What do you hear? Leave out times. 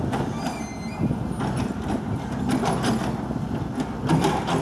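Komatsu hydraulic excavator running steadily under load as it digs and moves soil, with a low engine rumble and occasional sharp knocks and clunks.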